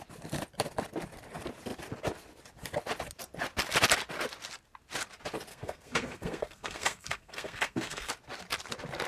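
Cardboard shipping box being cut open with a knife: scraping strokes through the packing tape, with cardboard rustling and small knocks, the longest stroke about three and a half seconds in.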